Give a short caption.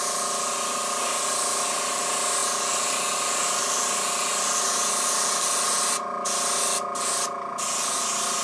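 Airbrush spraying Badger Stynylrez gray primer, a hiss that breaks off and resumes in short gaps as the trigger is worked, over the steady hum of its air compressor.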